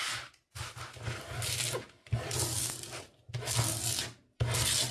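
Hands rubbing over the plastic film on a diamond-painting canvas in about five sweeping strokes, roughly one a second, smoothing out the creases.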